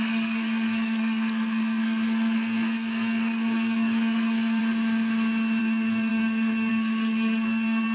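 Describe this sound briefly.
Electric centrifugal juicer's motor running steadily with a loud whine.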